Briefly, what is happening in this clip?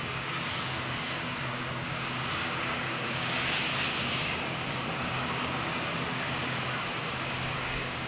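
ATR 42-500 turboprop airliner, its twin propeller engines running with a steady, even drone.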